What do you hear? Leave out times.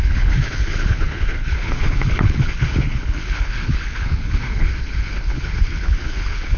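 Wakeboard skimming across lake water under cable tow, a steady rush of spray with heavy wind buffeting on the microphone and scattered sharp taps.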